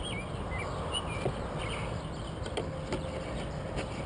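A few short, sharp knocks and clicks of plastic pipe fittings being handled and pushed together, the loudest about one and a half seconds in. Small birds chirp during the first second over a steady low background noise.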